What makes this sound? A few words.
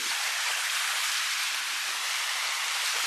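sea surf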